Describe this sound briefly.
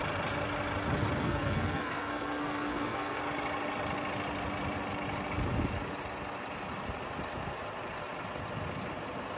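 Scania R560 tipper truck's V8 diesel running steadily while driving the hydraulics that raise the tipper body.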